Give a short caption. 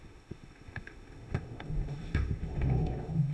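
Scuba diver breathing underwater through a regulator.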